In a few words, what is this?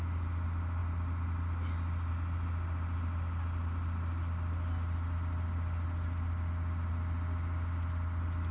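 vehicle engine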